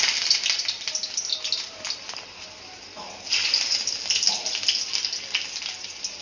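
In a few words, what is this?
frying food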